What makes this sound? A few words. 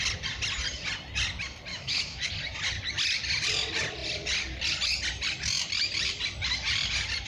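bird flock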